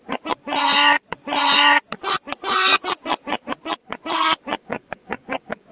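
Short clips of people's voices retriggered in a rhythmic remix: a fast, even train of short clicking sounds at about five a second, with four longer pitched vocal notes cutting in.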